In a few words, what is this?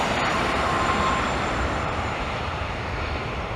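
jet engine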